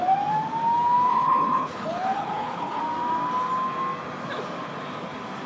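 A whooping siren sounds twice, each tone climbing in pitch for about two seconds, over the steady rush of the hurricane simulator's blown wind. The siren stops about four seconds in, and the wind goes on alone.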